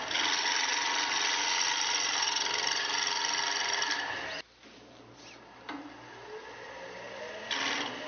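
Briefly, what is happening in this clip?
A wood lathe spinning a small lacewood spindle while a handheld turning tool takes light cuts in the hard, brittle wood. It is a steady scraping, shaving sound over the lathe's whine.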